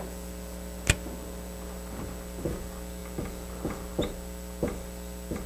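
Dry-erase marker writing on a whiteboard: a run of short, faint squeaky strokes and taps, over a steady mains hum. A single sharp click comes about half a second in.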